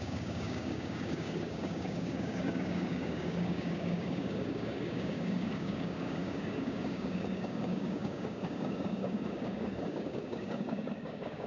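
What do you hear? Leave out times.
Amtrak GE Genesis diesel locomotive passing at close range under power, starting up after a stop.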